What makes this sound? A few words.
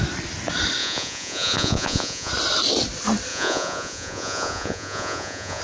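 breathing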